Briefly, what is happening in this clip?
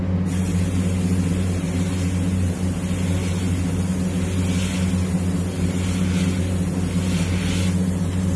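Airbrush hissing as it fogs white paint over a stencil.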